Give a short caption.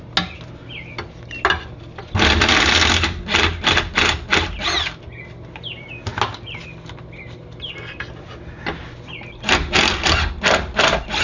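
Cordless impact driver hammering in several short bursts of rapid clatter as it loosens the engine mount nuts and bolts. In one burst it spins freely with a whine that falls in pitch.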